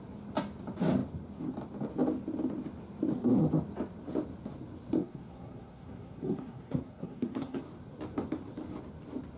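Irregular light scratching, tapping and rubbing of hands working on a wooden radio cabinet, with the loudest knock about three seconds in.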